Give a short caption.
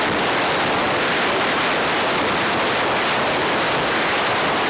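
Loud, steady rush of wind over the microphone mixed with road noise from a car travelling at highway speed.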